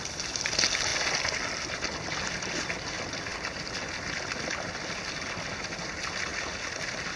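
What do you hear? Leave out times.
Artesian well water pouring steadily from a pipe spout and splashing onto a concrete block and into a puddle, with a water bottle held under the stream being filled.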